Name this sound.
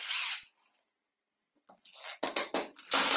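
power driver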